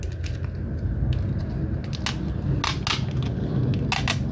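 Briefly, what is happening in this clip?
Sharp clicks and snaps of plastic parts being handled while a Huawei Y6 2019 smartphone is taken apart for a screen replacement: about a dozen, scattered.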